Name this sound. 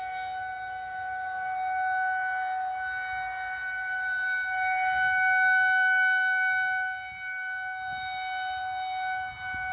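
civil defense siren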